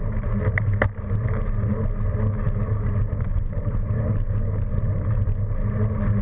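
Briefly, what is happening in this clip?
Steady low rumble of wind buffeting a bicycle-mounted camera's microphone, mixed with tyre and road noise and nearby car traffic.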